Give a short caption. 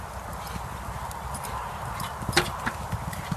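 Horse cantering on a sand arena surface and jumping a fence: muffled hoofbeats over a steady low rumble.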